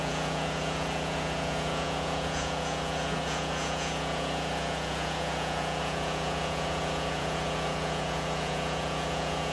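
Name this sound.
rotary polisher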